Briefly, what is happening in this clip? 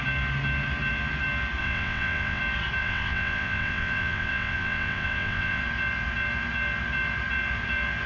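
Railroad crossing warning bell ringing steadily over the low rumble of the hi-rail crane truck's idling diesel engine.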